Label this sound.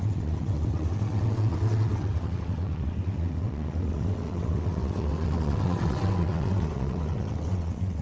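race car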